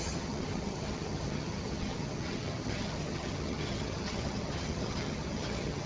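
Steady mechanical noise of a running electro-galvanizing wire production line: a low hum with a rattling haze, and faint ticks a couple of times a second.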